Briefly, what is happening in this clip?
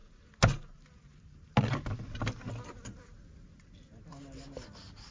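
Knife chopping into a catfish head on a wooden table.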